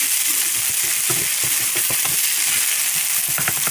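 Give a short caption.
Food frying in hot oil in a pan, a crackling sizzle.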